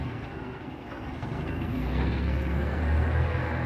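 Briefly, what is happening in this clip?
Diesel engine of an Escorts Hydra 12-ton pick-and-carry crane running as the crane works, its level rising and falling in stretches. A few sharp clanks come about a quarter and half way through.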